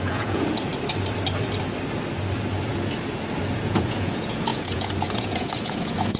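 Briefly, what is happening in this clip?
A metal spoon beating eggs in a steel mug.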